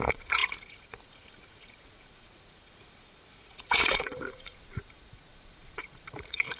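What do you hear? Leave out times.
Water splashing and gurgling around a diving-mask camera as the spearfisher moves between underwater and the surface, in about five short loud bursts.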